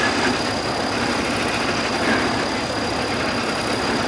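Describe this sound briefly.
Small vertical-boiler steam shovel working.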